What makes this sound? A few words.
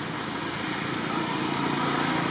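traffic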